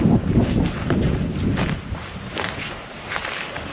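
Footsteps on dry desert ground, about five steps a little under a second apart, over a low rumble of wind on the microphone.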